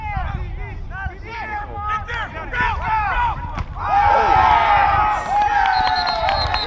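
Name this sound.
crowd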